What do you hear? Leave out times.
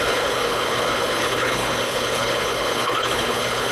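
WEN benchtop drill press boring through a steel bar, the bit cutting with a steady grinding hiss.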